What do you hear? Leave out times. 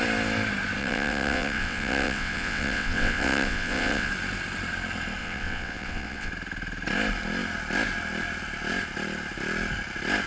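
Honda CRF150R's single-cylinder four-stroke engine under way, revs rising and falling over and over with the throttle, with clatter from the bike over rough ground.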